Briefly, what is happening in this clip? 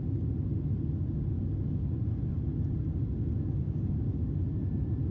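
Cabin sound of a Boeing 767-300ER's two General Electric CF6-80C2 turbofans at takeoff thrust, heard from a seat over the wing: a loud, steady rumble through the takeoff roll and lift-off into the climb.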